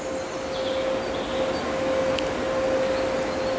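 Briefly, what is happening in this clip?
Outdoor ambience: a steady rushing noise with a few faint high bird chirps, over a constant mid-pitched hum.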